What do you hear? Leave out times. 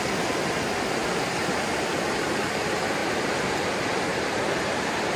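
Shallow stream water rushing steadily over smooth rock ledges of a natural water slide, with small white-water cascades.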